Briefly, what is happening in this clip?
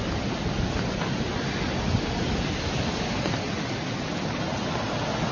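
Steady rushing noise of swollen floodwater and falling rain, an even roar with no pauses.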